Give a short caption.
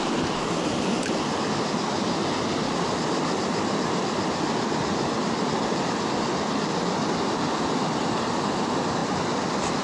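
River water rushing over a rocky riffle.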